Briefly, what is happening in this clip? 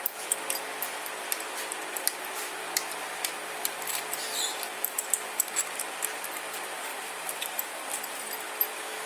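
Irregular light metallic clicks and clinks of a hand tool unscrewing the case bolts of a KTM RFS engine's aluminium crankcase, over a faint steady hum.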